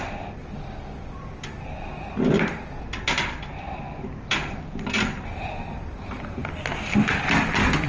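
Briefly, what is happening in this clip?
A stack of thin copper plates clicking and clacking against each other as they are handled, in irregular sharp taps.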